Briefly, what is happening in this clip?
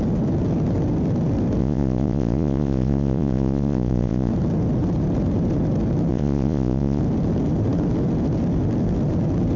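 Boeing 737-700 on its takeoff roll, heard from inside the cabin: its CFM56-7B turbofan engines at takeoff thrust and the wheels on the runway make a loud, steady low rumble.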